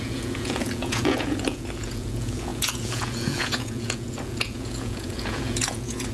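Close-miked chewing of fast food, with many short wet clicks and mouth smacks. A steady low hum runs underneath.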